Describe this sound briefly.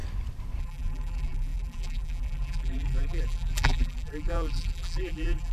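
Wind rushing over an action camera's microphone, with water slapping and sloshing against a plastic kayak hull.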